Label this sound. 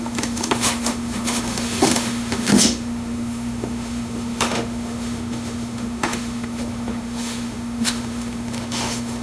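dog pawing box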